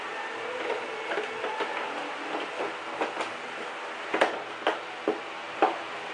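Plastic front cowl of a Yamaha Mio scooter being pressed back onto the frame, its clips and tabs snapping into place: scattered light clicks, then four sharp, loud snaps in the second half.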